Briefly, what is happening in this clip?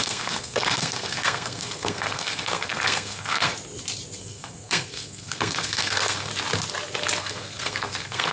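Homemade gym chalk blocks crushed and squeezed in bare hands: irregular sharp crunches and cracks as the blocks break, with crumbling, powdery rustle between them.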